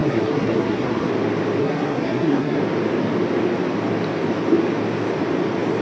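Steady room hiss with faint strokes of a marker writing on a whiteboard.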